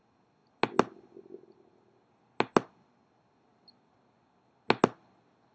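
Computer mouse clicks: three sharp clicks about two seconds apart, each a quick double tick.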